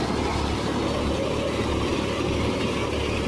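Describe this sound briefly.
Tractor-driven wheat thresher running: a steady tractor engine hum under the dense noise of the threshing drum and blower.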